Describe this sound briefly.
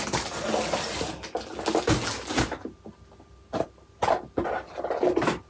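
Plastic and paper packaging rustling and crinkling as a diamond painting kit is unpacked.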